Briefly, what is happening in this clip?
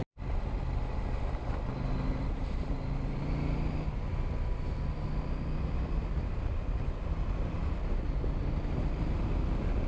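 Adventure motorcycle engine running steadily as the bike rides along a gravel road, its pitch shifting a little with the throttle.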